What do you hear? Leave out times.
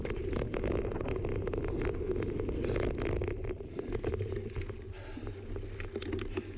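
Mountain bike rolling fast down dirt singletrack: steady tyre and riding noise, with scattered knocks and rattles from the bike over bumps.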